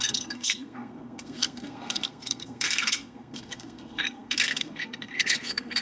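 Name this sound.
toy tea set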